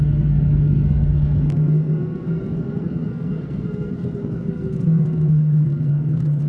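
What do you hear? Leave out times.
Boeing 737 jet engines and wheels rumbling on the runway, heard from inside the cabin during the landing roll, with a steady low hum.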